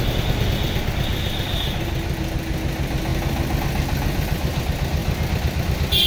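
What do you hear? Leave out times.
An engine running steadily and loudly.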